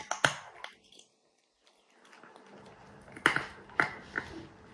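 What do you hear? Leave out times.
Domestic cat chewing dry kibble: irregular crisp crunches in clusters.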